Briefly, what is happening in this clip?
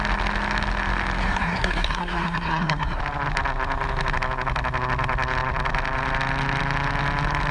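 Racing kart engine running flat out on track, its pitch holding high and creeping up.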